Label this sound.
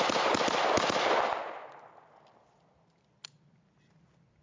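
rifle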